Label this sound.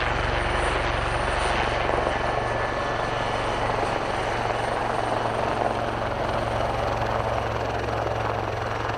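helicopter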